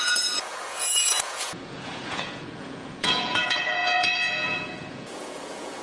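Steel striking steel three times, ringing after each strike. The first and third strikes are loudest and each rings on for a second or two before fading. They come from the tongs and the freshly oil-quenched blade being handled.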